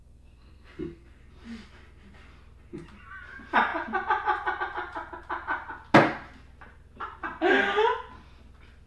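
A man laughing hard in quick high-pitched pulses, about four a second, for a couple of seconds, then a single sharp slap about midway and a short burst of laughter near the end.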